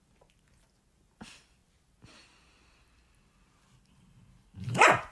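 Dog barking: one loud bark that falls in pitch, about four and a half seconds in. It follows a short, softer sound about one and a half seconds in.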